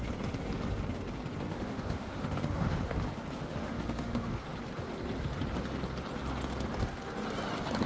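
Miniature railway train running along 7¼-inch-gauge track, heard from a riding car: a steady rumble of the wheels on the rails with scattered light clicks.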